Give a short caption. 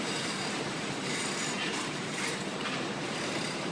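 Automatic caramel packaging machinery running: a steady mechanical clatter full of rapid clicks and knocks.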